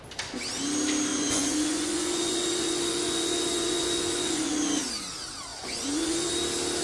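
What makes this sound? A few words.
pressure washer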